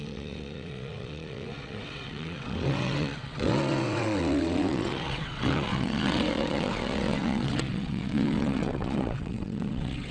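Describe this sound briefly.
Enduro dirt bike engines, among them a KTM EXC, revving up and down as the bikes ride a rocky trail.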